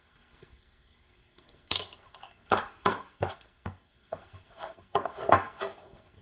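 A run of about a dozen sharp clicks and taps of small hard objects knocking together, starting about two seconds in.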